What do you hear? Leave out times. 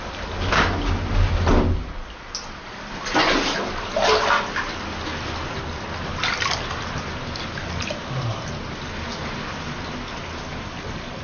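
Hot-spring water running steadily from a spout into an open-air bath tub, a constant trickling pour.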